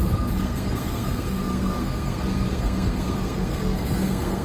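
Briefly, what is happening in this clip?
SSR P-class diesel locomotives P18 and P16 hauling a maintenance train past at low speed, their engines making a steady low drone that grows louder as the locomotives come alongside.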